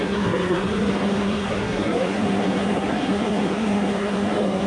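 Steady hum of running aquarium equipment: one low, even tone over a constant hiss.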